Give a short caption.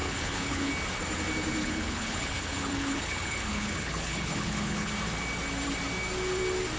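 Loud, steady engine-room noise of a bulk carrier with its main diesel engine and machinery running: a deep rumble with a thin high whine. A slow tune of held low notes repeats over it.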